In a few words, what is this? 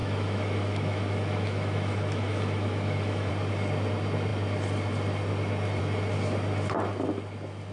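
machine hum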